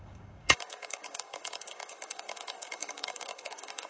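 Ratcheting click-type torque wrench on the beadlock ring bolts: one sharp click about half a second in, typical of the wrench breaking over at its 18 ft-lb setting, then a fast run of ratchet clicks as it is worked round the bolts.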